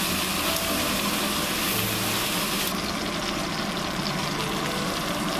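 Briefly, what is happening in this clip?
Steak sizzling in butter and oil in a cast-iron skillet.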